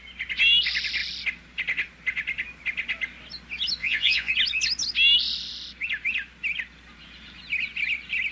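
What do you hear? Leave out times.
Songbirds singing in a busy chorus of fast trills, chirps and repeated notes.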